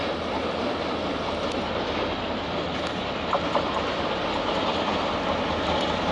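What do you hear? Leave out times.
An EMD G12 diesel-electric locomotive running light, with its two-stroke diesel engine growing louder as it approaches.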